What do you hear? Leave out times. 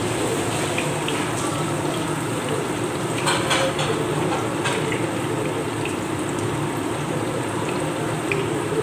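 Sweet potato chunks frying in a pan of hot oil.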